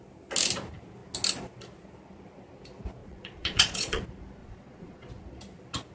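Hand socket ratchet clicking in short, irregular bursts while loosening the bolts at the base of a motorcycle's fuel tank.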